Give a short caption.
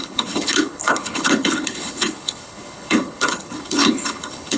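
Hand socket ratchet clicking in short, irregular strokes as it turns a nut on an engine stud.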